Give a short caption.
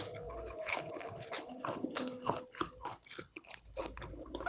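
Close-miked eating of crispy deep-fried catfish (lele krispy): irregular crisp crunching bites and wet chewing, with sharp cracks of the fried skin scattered throughout.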